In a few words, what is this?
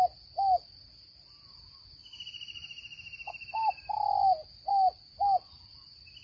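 dove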